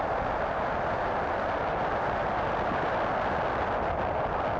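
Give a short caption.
Adventure motorcycle riding at road speed: a steady rush of wind and road noise over the on-bike camera's microphone.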